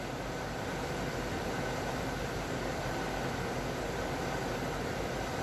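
Handheld butane kitchen blowtorch clicked on, then its flame hissing steadily as it singes surface mold off a shiitake grow block.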